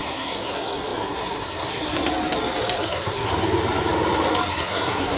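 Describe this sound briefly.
Model railway locomotive, a Class 42 Warship diesel, running along the track hauling a rake of coaches: a steady electric-motor whirr with the wheels rattling and ticking over the rails.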